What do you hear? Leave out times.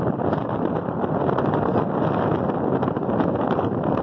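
Steady wind rushing and buffeting over the phone's microphone at the open window of a moving car, with the car's road noise underneath.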